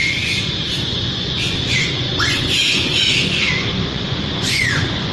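Infant long-tailed macaque crying: a string of short, high-pitched squeals, several sliding down in pitch, coming in clusters with the loudest run around the middle and one more near the end.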